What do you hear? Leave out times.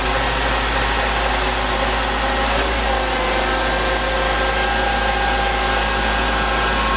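A 2011 Mazda3's four-cylinder engine starts up and idles steadily in park.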